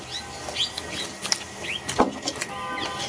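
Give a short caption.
Eating sounds: instant noodles slurped in squeaky sucks, with steel forks clicking and scraping on steel plates again and again.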